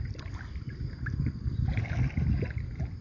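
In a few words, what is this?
wind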